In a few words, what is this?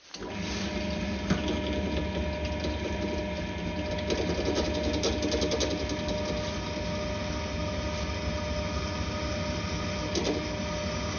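drill press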